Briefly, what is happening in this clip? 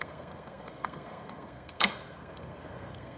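Small screws being driven back into a graphics card's brushed-metal backplate with a hand screwdriver: scattered light clicks and taps of the tool and screws.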